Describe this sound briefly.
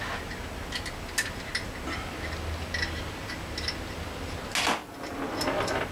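Scattered light clicks and knocks of small metal engine parts being handled on a workbench as an outboard connecting rod is wiped clean of grease with a shop rag.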